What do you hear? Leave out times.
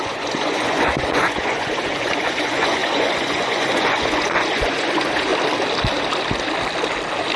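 Shallow creek running over layered rock ledges: a steady rush and gurgle of water, with a few brief sharp knocks.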